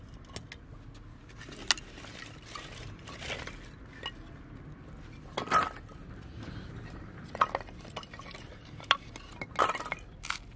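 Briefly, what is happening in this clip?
Hatchet chopping and splitting dry firewood into kindling.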